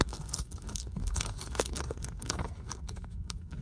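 Foil trading-card booster pack wrapper being torn open and crinkled by hand: irregular crackling and tearing, busiest in the first couple of seconds.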